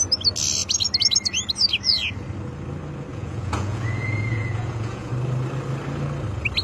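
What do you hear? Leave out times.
Wild-caught European goldfinch singing.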